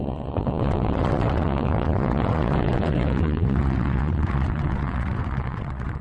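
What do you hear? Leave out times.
Bajaj Pulsar N160 motorcycle engine running steadily on the move, with wind rushing over the microphone.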